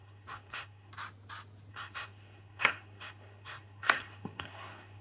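A felt-tip permanent marker scratching across paper in short strokes, about two a second, as it draws zigzag lines. Two strokes, about three and four seconds in, are sharper and louder than the rest.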